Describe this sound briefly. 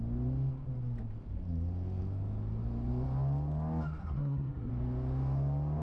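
Honda Civic Type-R FK8's turbocharged 2.0-litre four-cylinder, heard from inside the cabin, accelerating hard through the gears of its six-speed manual.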